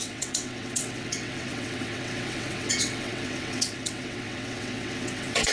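Scattered small clicks and taps of metal alligator clips and 9-volt batteries being handled while a lead is clipped onto the battery terminals, the loudest clatter near the end. A steady low hum underneath cuts off at that moment.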